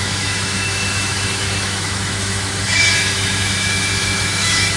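Steady low mechanical hum of workshop machinery or ventilation, unchanging throughout, with a faint high whine rising over it about three seconds in.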